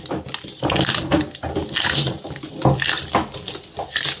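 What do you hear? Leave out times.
Grey plastic spiral cable wrap being unwound and pulled off a bundle of computer cables by hand: irregular rustling, scraping and clicking of the plastic against the cords.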